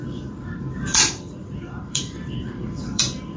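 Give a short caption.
Damned Designs Djinn XL folding knife's blade being flicked open and shut, giving sharp clicks.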